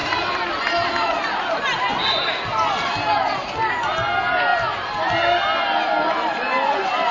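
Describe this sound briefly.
Volleyball rally in a gym: the ball being struck and bouncing, over constant crowd and player voices, echoing in the hall.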